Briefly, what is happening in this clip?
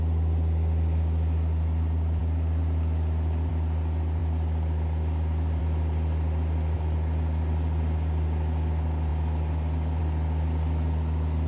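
Arrow A54 six-cylinder natural gas engine being started.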